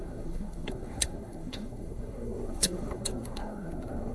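Small blade cutting and trimming a bar of soap, giving a few short sharp clicks as it bites, over a steady low background rumble.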